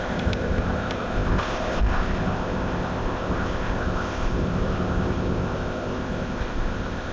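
Heuliez GX 127 city bus's rear-mounted diesel engine idling steadily while the bus stands at a stop, a low hum, with a few short clicks about half a second in.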